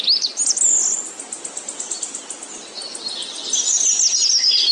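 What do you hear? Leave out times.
Birdsong.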